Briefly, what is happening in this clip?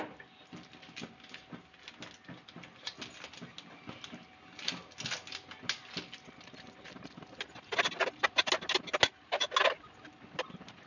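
Metal spoon knocking and scraping against a cooking pot as paste is scraped off it into the pot.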